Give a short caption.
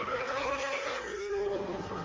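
Honda Fireblade superbikes' inline-four engines at high revs on track.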